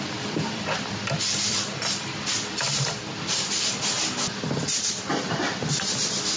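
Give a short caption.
An adjustable wrench turning the arbor nut that holds a bench grinder's stone wheel.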